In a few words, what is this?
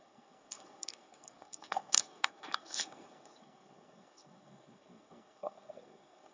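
clicks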